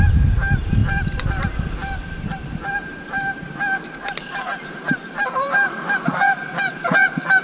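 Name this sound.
birds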